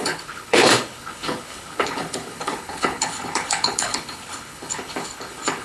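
Light metallic clicks and clinks of hand-work on a small-engine carburetor, locking pliers clamped on the fuel line and the float bowl being worked off, with one louder clank about half a second in.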